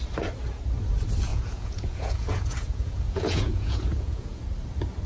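Hands handling jewelry packaging: a cloth drawstring pouch, tissue paper and a small cardboard box. There are a few soft taps and rustles, with one louder tap about three and a half seconds in, over a low steady hum.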